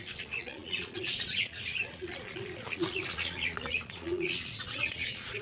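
Birds chirping busily, with repeated short, lower squawking calls mixed in.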